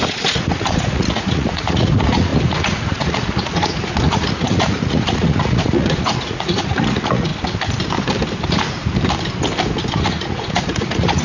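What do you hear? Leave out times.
Horse's hooves clip-clopping at a walk on a sandy gravel path as it pulls a carriage.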